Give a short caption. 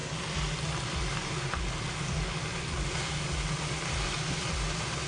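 Water spinach sizzling in hot oil in a frying pan as it is stir-fried, a steady dense hiss with a low rumble underneath.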